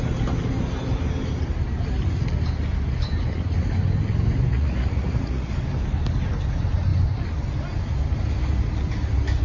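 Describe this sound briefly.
Outdoor city ambience: a low, steady rumble with no distinct events.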